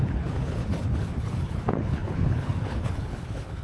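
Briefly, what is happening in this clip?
Wind buffeting a skier's camera microphone as a heavy rumble, over the hiss and scrape of skis sliding and turning on snow.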